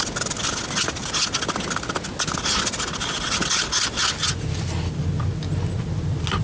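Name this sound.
stirring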